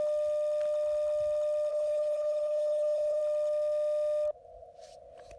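Icom IC-705 transceiver's steady CW sidetone, one unbroken mid-pitched beep, while it sends a tuning carrier through the mAT-705Plus automatic antenna tuner on 10 meters. The tone cuts off suddenly near the end as the tune finishes, leaving faint receiver hiss.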